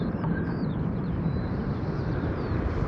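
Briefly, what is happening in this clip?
Steady low jet roar of a McDonnell Douglas KC-10 Extender's three turbofan engines as the tanker rolls out after touchdown. Small birds chirp repeatedly close by throughout.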